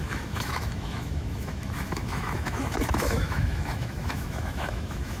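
Boxing gloves during sparring: a sharp slap of a glove landing about three seconds in, the loudest sound, followed by a few softer knocks.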